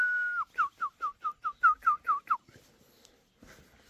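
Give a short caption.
A person whistling a call to summon chickens: three runs of quick falling notes.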